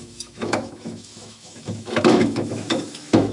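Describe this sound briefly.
Heavy metal clunks and knocks as a cast-iron bandsaw gearbox is worked loose and lifted out of the saw's base. A few faint clicks come first.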